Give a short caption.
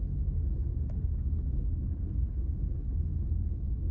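Car driving along a rough dirt road: a steady, loud low rumble of engine and tyres.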